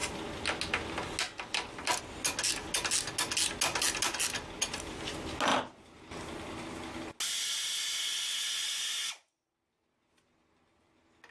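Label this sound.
spray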